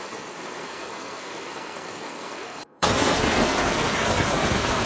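Steady hiss of a heavy hail and rain downpour. About three seconds in, it cuts to a much louder, dense rush of wind-driven storm rain with a deep rumble beneath it.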